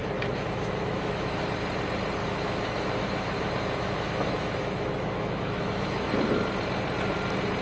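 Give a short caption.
John Deere 850J crawler dozer's diesel engine running steadily.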